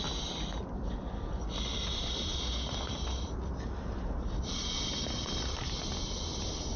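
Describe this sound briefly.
Air rushing through the inflation valve as a pump bag is pressed into a packraft seat.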